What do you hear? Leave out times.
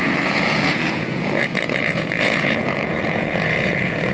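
Racing quads' engines running on a dirt track, revving up and down as the riders work the throttle.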